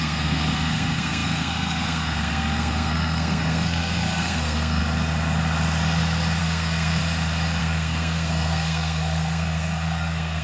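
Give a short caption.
Case IH Magnum 335 tractor engine running steadily under load while pulling a Vaderstad Spirit seed drill, a low even engine note growing gradually quieter.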